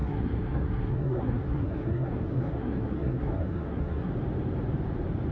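Steady road and engine noise inside a car's cabin at highway speed, an even low rumble.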